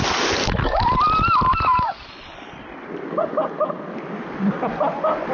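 Water from a small waterfall pouring and spattering close by, a loud hiss that cuts off sharply under a second in. A person then gives a long yell, and after that there is quieter, duller splashing with muffled voices.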